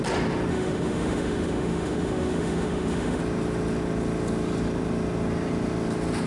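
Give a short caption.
A football long-snapped and caught.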